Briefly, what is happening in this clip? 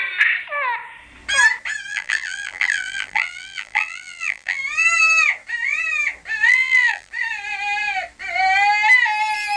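Rabbit screaming.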